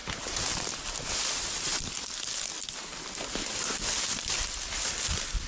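Dense dry reeds rustling and crackling as they are trampled down underfoot, with many sharp snaps of breaking stems.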